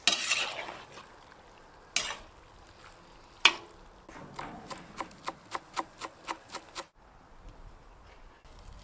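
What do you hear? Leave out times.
Metal spoon stirring and scraping fried bison meat in a cast-iron kazan.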